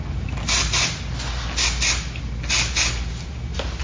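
Aerosol can of Kérastase VIP volume powder spray giving six short hissing spurts in three quick pairs, about a second between pairs, as it is sprayed into the hair for volume at the crown.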